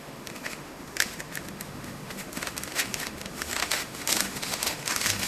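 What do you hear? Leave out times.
A sheet of A4 paper being folded and creased by hand for an origami model: irregular crinkling and rustling with small sharp crackles as the folds are pressed flat.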